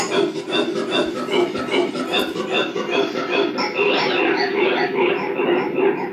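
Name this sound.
voice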